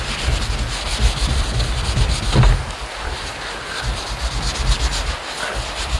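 Cloth or sponge wiping the surface of a small solar panel, a faint rubbing, with one short knock about two and a half seconds in.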